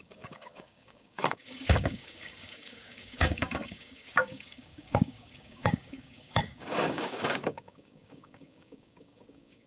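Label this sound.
knocking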